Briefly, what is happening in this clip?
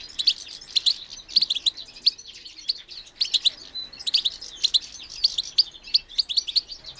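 European goldfinch singing: a continuous, fast twittering of high chirps and trills.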